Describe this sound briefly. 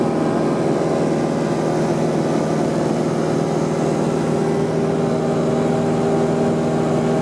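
Piston engine and propeller of a small single-engine plane droning steadily in flight, heard inside the cabin with a hiss of rushing air.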